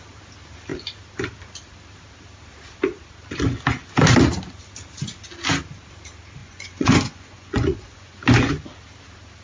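Irregular soft thumps and scuffles from a cat and a puppy wrestling on a padded pet bed, the loudest knocks coming about four seconds in and again near seven and eight and a half seconds.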